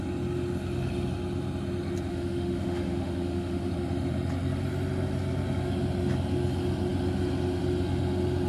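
Belarus tractor's diesel engine running steadily at low revs while it pulls a trolley heavily loaded with sugar cane, slowly growing louder as it comes closer.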